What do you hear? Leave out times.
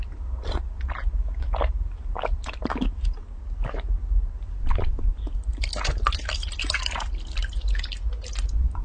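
Close-up eating sounds: a person slurping and chewing spoonfuls of a milky, soupy dessert, with several loud slurps and many small clicks of a wooden spoon in a glass bowl.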